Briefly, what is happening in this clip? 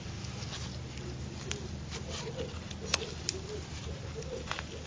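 Thick, fluffy slime being squeezed and stretched by hand, giving faint sticky clicks and small pops.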